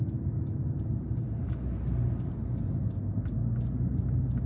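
Steady low road and engine rumble of a car cruising on an expressway, heard from inside the cabin.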